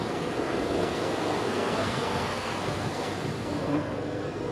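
A steady running engine with a low hum and no clear changes in level.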